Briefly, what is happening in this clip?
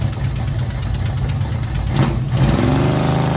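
Chevrolet Monte Carlo SS V8 running as the car rolls slowly by and pulls away.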